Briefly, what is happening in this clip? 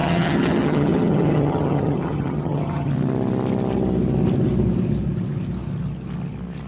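Propeller airplane engine passing by.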